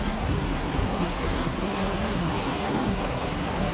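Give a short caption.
Heavy rain falling on a car's windshield and roof, heard from inside the car: a steady rushing noise with a low rumble underneath.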